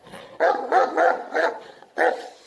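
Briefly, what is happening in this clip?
Caucasian Shepherd dog barking over and over, in runs of several loud barks with short pauses between them.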